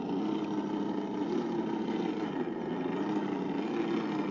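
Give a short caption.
Steady engine-like drone that wavers slightly in pitch, like an engine idling and revving gently. It runs on without a break.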